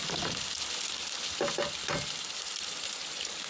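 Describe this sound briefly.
Eggs frying in a pan on a camp stove, a steady sizzle, with clicks, knocks and plastic bags crinkling as food packets and containers are handled.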